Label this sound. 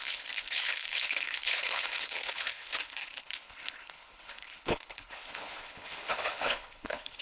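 plastic wrapper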